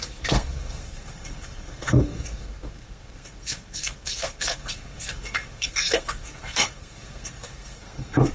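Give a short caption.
Oracle cards being handled and dealt by hand: light flicks and rubs of card stock.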